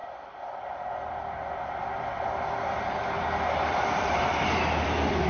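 Class 158 diesel multiple unit approaching round the curve and running through the platform, its engine and wheels getting steadily louder as it nears and sweeps past close by.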